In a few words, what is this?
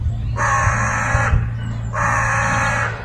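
crow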